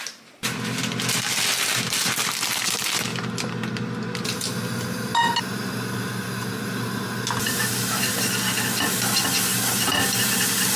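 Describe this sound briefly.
Food sizzling in a pot on a gas stove while wooden chopsticks stir it and tick against the pan, over a steady low hum.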